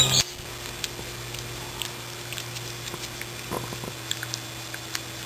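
A dog licking and mouthing a person's fingers: faint wet clicks and smacks over a steady low hum.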